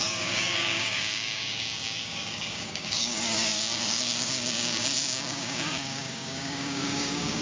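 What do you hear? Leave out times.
A pack of 50 cc Czechoslovak two-stroke motorcycles racing past on a dirt track, several engines running at high revs at once with overlapping, wavering pitches.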